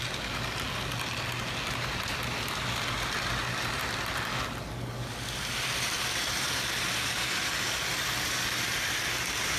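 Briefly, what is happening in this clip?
HO scale model freight train rolling along the track.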